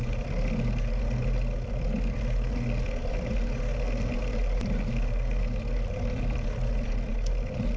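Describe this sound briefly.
Wind buffeting the bare microphone of a bicycle-mounted GoPro Hero 5 used without its housing, mixed with the hiss of bike tyres rolling on wet asphalt. A loud, steady low rumble.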